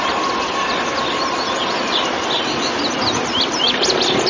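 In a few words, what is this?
bird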